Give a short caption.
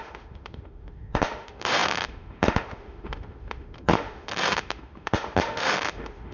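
A Phantom Fireworks Strobing Energy 200 g cake firing off its shots.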